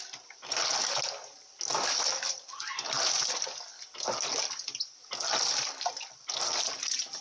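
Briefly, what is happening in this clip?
Electrolux Silent Control 16 kg top-loading washing machine agitating a load of sneakers in soapy water.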